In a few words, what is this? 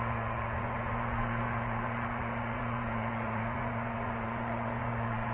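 machine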